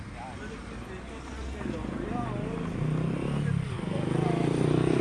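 A motorcycle engine approaching, growing steadily louder over the last few seconds and loudest near the end, over a steady low rumble of street traffic.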